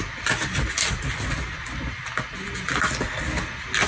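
Light scattered clicks and taps of paper being handled: a hand lifting and flipping the sticker sheets of a sticker book, with sharper ticks about three and four seconds in.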